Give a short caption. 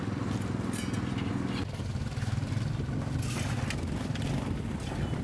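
An engine running steadily amid street noise.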